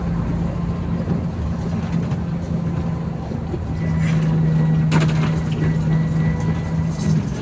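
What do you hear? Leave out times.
Provincial bus heard from the driver's seat: its engine drones with road noise.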